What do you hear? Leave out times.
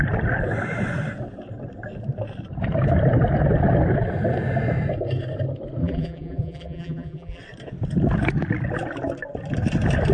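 Scuba diver breathing underwater through a regulator: a short hiss on each inhale.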